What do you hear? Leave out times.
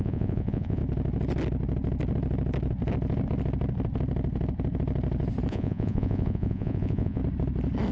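Aprilia Shiver's V-twin engine idling steadily, with scattered light clicks and rattles.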